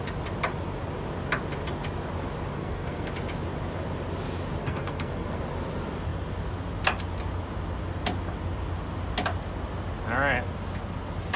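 Ratchet of a torque wrench clicking in short runs as a hitch bolt is tightened toward 60 foot-pounds, over a steady low hum of vehicle noise.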